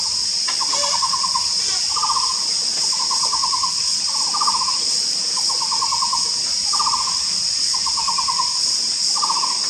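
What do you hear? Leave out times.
Taiwan barbet calling.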